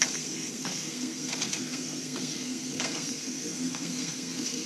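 Star Trac treadmill running with a steady motor and belt hum, with a few irregular knocks from footfalls on the moving belt.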